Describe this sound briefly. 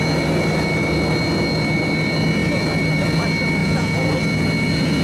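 Su-30MKM's twin AL-31FP turbofan engines running on the ground with a steady high whine.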